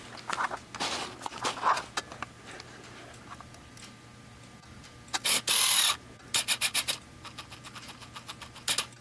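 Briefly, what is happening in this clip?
Close handling sounds of small metal lathe parts: scattered scrapes, clicks and rubs.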